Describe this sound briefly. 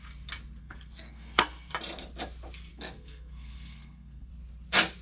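Sheet metal being clamped in a bench vise and bent by hand, with scattered clanks, knocks and scraping of the metal and the vise handle in bursts. A steady low hum runs underneath.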